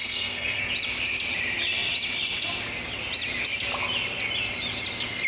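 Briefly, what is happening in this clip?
Many birds chirping and singing in short, overlapping calls and trills, like a birdsong ambience track.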